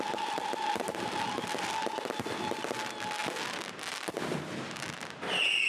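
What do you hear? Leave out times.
Colored-smoke fireworks and firecrackers going off in a dense, rapid crackle of pops, with a steady high whistle running over it for most of the time.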